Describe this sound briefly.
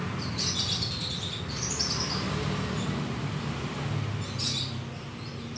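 Canaries chirping in short, high bursts, a handful of calls spread through the clip, some falling in pitch, over a low steady hum.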